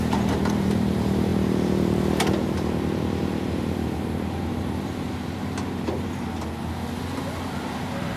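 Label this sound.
excavator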